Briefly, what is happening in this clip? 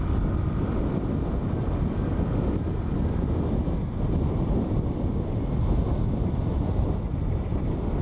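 Steady wind rush on a motorbike rider's helmet-camera microphone, mixed with the running motorbike and the surrounding traffic.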